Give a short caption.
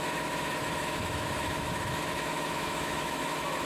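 Touchless W360 car wash machine running its pump and drive motors.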